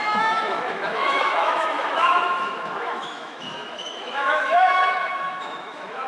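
Players' voices calling out in a reverberant sports hall during floorball play, with one louder shout about five seconds in. Knocks of sticks and the plastic ball on the court floor come in among the voices.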